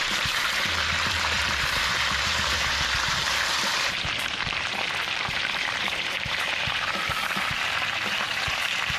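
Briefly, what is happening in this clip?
A sauce-glazed whole chicken sizzling steadily in a little hot oil in a nonstick wok.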